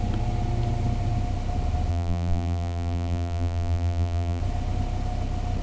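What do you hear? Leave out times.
1979 Volvo 240 engine idling steadily with the hood open, running with an HHO electrolysis booster feeding its air intake. A low, even rumble of firing pulses, with a thin steady whine over it.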